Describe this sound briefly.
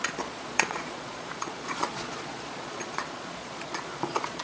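Light metallic clicks and taps, irregular and faint, from the small parts of a partly dismantled Porsche 911SC ignition distributor being handled: the vacuum advance unit and its link knocking against the housing and breaker plate.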